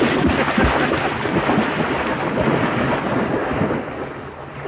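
A person wading fast into a lake, legs splashing through the shallow water; the splashing fades about four seconds in.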